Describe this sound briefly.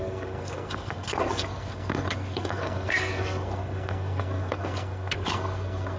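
Tennis rally on a hard court.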